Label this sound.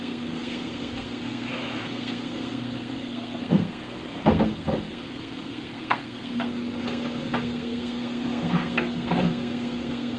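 cooking pan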